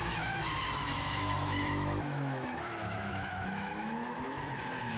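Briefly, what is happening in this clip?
Turbocharged BMW 328 coupe's straight-six engine revving up and down again and again while drifting, with its rear tyres screeching on the asphalt.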